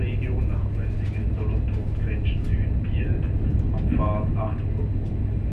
Ankunft Olten Ansage in der Eisenbahn
Ankunftsansage im Eisenbahnwagon, Olten, Durchsagen der Anschlussverbindungen und Weiterfahrt
Trimbach, Schweiz, 10 June 2011, 10:15